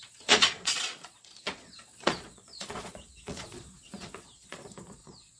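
Birds chirping repeatedly in the background, with a string of rustles and knocks from the camera being handled and moved; the loudest come about half a second in.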